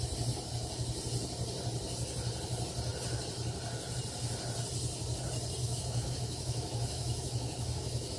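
Steady hiss over a low, constant hum: the running noise of refrigerators and a fish tank's equipment.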